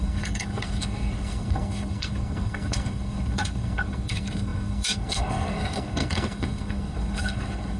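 Small metal parts of a power-supply transformer bracket clicking and clinking as they are fitted together by hand with a screwdriver, in scattered taps with two sharper clicks just past halfway.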